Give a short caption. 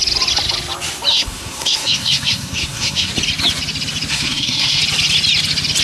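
Birds chirping and chickens clucking throughout, with occasional sharp knocks of wooden poles being handled.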